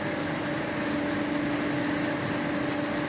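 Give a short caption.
Peanut drum washing machine running: a steady motor hum with the hiss of water spraying from its nozzles onto peanuts in the rotating perforated drum.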